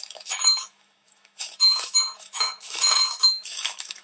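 Whole almonds poured into a small white ceramic bowl, clicking and clinking against it, with the bowl ringing after the hits. A short burst comes about half a second in, then a pause, then a longer stream of clinks from about two seconds in.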